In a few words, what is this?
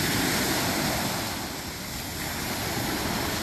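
surf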